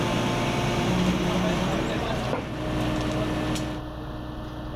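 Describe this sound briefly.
Engine of a DESEC TL 70 track-laying machine running steadily, with scattered metallic knocks. The sound breaks off and changes abruptly several times.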